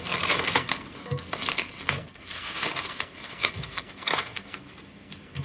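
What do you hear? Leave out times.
A spatula working sticky bread dough in a glass bowl, with scattered clicks and scrapes against the glass.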